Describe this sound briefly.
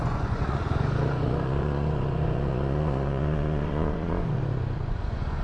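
Motorcycle engine running under load on a rough trail.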